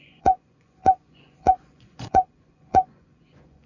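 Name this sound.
ticking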